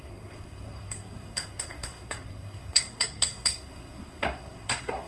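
Spoon tapping and clinking against a mesh sifting screen over a mixing bowl while dry cake ingredients are sifted. A few light taps come first, then four quick ringing clinks about three seconds in, then two or three duller knocks near the end.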